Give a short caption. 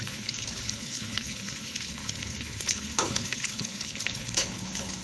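Chunks of pork sizzling as they brown in oil in a pot, after the cooking water has boiled off: a steady frying hiss with frequent sharp crackles and pops.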